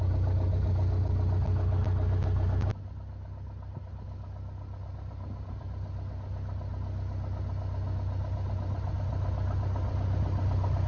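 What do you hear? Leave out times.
Mercedes engine of a rebuilt GAZ-63 off-road truck running and revving under load as the truck crawls up onto concrete blocks.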